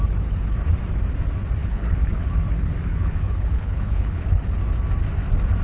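Steady low rumble, with faint short high beeps recurring about once a second.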